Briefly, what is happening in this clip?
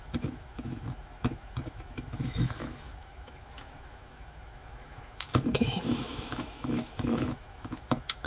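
Steel tip of a wooden-handled awl picking at a knot in a fine metal chain on a hard tabletop: irregular small clicks and light scratches.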